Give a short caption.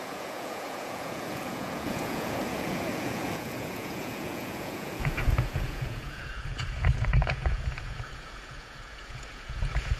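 River rapids rushing, a steady hiss of white water.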